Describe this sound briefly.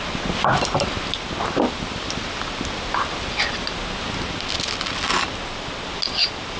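Clinks and scrapes of cooking at an outdoor grill: a small ceramic dish and utensils knocking against cast iron and the grate.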